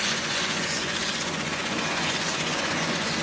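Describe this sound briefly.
Super Puma-family twin-turbine military helicopter running on the ground with its rotors turning: a steady turbine whine with a thin high whistle over the rotor noise.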